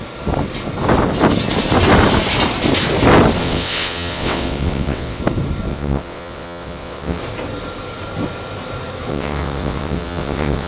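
Waste-processing machinery running with a steady hum and faint whine while a skip hoist tips shredded municipal waste into a steel feed hopper: loud rattling and rushing from about a half to four and a half seconds in, then the steady machine running continues with scattered knocks.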